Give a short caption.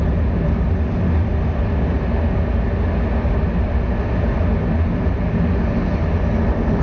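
Steady low rumble of road travel from the moving vehicle carrying the recorder, with wind and rolling noise.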